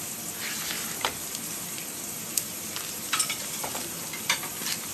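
Pieces of spiced fish cooking with a steady sizzling hiss, broken by about half a dozen short clicks and scrapes of a utensil.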